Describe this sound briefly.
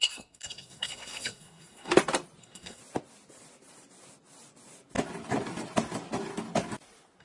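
Ceramic bowls and plates clinking and clattering as they are set down and handled in washing, in many separate knocks.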